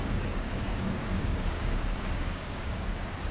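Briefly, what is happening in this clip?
Steady heavy rain with thunder.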